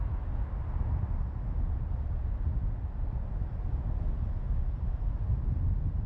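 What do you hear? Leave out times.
Steady low rumble of a car driving at speed, road and wind noise with no clear engine note.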